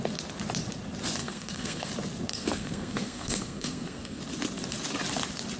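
Fire burning inside a hollow tree trunk, crackling and popping irregularly, with one louder pop about three and a half seconds in.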